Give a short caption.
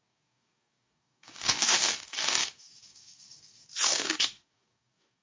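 Close-up crafting sounds of hands working on an earbud case.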